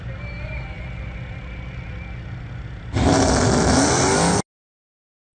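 A low steady rumble, then about three seconds in a sudden, very loud blast of engine noise from a supercharged 392 Hemi Ram pickup at the drag strip line, its pitch sweeping down and back up and overloading the microphone. It cuts off abruptly, and another loud burst starts near the end.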